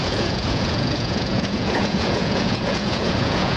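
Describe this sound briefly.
Freight train of open-top wagons rolling past close by: a steady, loud rumble of steel wheels on the rails, clattering over the joints.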